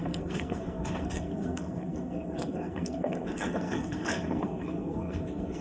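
A Chihuahua chewing wet dog food taken from fingers, faint, with scattered small wet clicks of its mouth and teeth.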